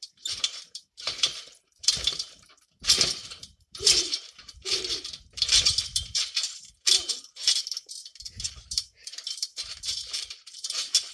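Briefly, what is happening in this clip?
Garden trampoline in use.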